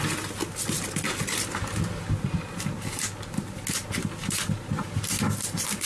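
Paper and cardstock being handled: irregular rustles and light clicks as die-cut ephemera cards are picked up and set down on a sheet of scrapbook paper.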